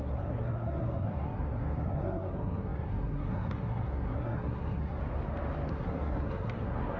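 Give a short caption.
Monster school bus's engine running steadily as it drives slowly, a deep even drone, with a few faint clicks scattered through it.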